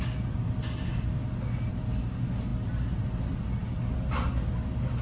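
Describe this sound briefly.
Inside a NJ Transit Multilevel passenger coach on the move: the car's steady low running rumble.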